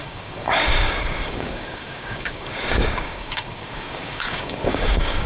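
Pliers gripping and working a bent pin in a tractor differential carrier: soft scrapes of hands and metal and small metallic clicks, with one sharp click about four seconds in.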